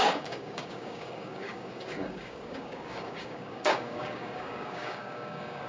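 A short, loud puff of breath blown onto a small hand-held object, then a single sharp clack about four seconds in.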